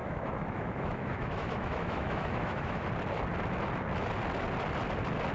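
Steady rushing wind and engine noise from a moving motorcycle, with the wind beating on the microphone.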